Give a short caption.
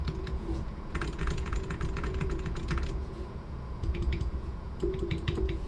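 Typing on a GK61 60% mechanical keyboard with Gateron optical Black linear switches, Whale keycaps and lubed, clipped stabilizers: continuous keystroke clacking, with several spells of fast typing.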